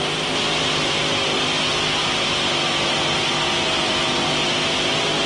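Modified pulling tractor's three V8 engines running at high, steady revs, heard from onboard, with a loud high hiss over the engine note.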